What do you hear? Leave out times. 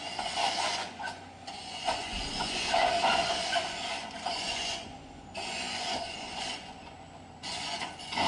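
Caterpillar 365C Ultra High Demolition excavator working demolition debris with its grab: continuous scraping and grinding of concrete and metal, with frequent knocks and clanks over the machine's steady low engine hum.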